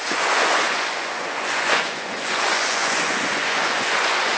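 Ocean surf: waves washing and breaking, fading in at the start and then swelling and easing in surges every second or so.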